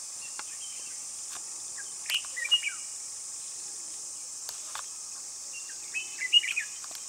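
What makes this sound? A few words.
bulbul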